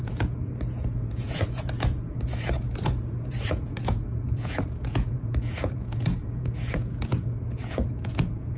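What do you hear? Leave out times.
Pokémon cards being flicked through one at a time, each card sliding off the stack with a soft click.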